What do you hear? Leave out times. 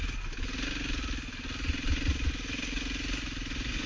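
Dirt bike engine running as it is ridden along a wooded trail, its pitch rising and falling with the throttle.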